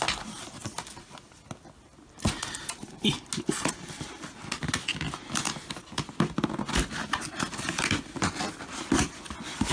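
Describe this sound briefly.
Unsealing a cardboard product box: a small knife slitting the seal, fingers picking and peeling off the seal tape, and the box being opened, giving scattered clicks, scrapes and tearing.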